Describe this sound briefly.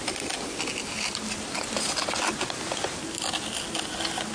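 Knife point carving and reaming the rivet holes in a thin wooden cleaver handle scale: faint, irregular small scrapes and clicks of steel on wood.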